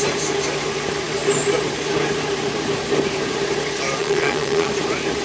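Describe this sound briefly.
First-generation diesel multiple unit under way, heard from an open carriage window: a steady drone from its underfloor diesel engines and transmission, with wheel and track noise.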